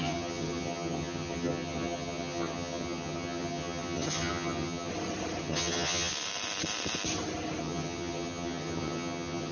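Welding gun laying a short weld of about a second and a half on a steel chain ring, a loud hissing burst that starts and stops abruptly. A sharp knock comes a little before it, over a steady shop hum.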